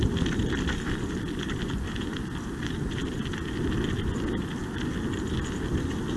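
Kickbike tyres rolling over a gravel trail, a steady low rumble with faint crackles, mixed with wind rumbling across the microphone.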